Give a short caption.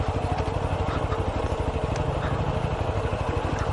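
Motorcycle engine running at low revs with a steady, rapid pulsing beat as the bike rolls slowly over a rocky dirt track, with a few faint ticks from loose stones and rattles.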